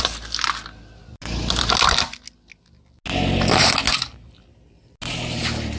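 A car tyre rolling over and crushing small objects one after another, including a bundle of plastic drinking straws: about four short stretches of sharp crunching and cracking, split by brief silences, the last one a steadier rumble.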